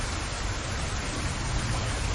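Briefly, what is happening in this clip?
Steady rain falling, an even hiss of many drops.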